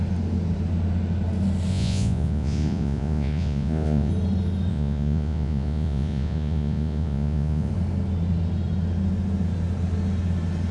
Soundscapes > Indoors
Someone cutting glass and fusing it in a workshop. Recorded on phone.